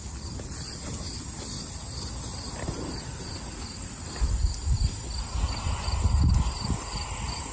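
Insects chirping steadily: a high continuous trill with a regular pulsing chirp beneath it. Low thumps and rumbles come in the second half, the loudest about two thirds of the way through.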